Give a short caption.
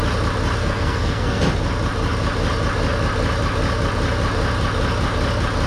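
Massey Ferguson 235 tractor engine running steadily at idle with an even firing beat, back in running order after its clutch was replaced.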